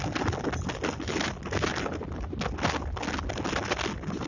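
Cab interior of a moving EMD SD24 diesel locomotive: the engine's steady low rumble under constant, irregular rattling and clatter as the cab rides over rough track.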